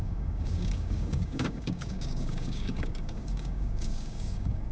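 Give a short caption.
Inside a 2019 Honda Civic CVT creeping at low speed while being parked: a steady low engine and road hum.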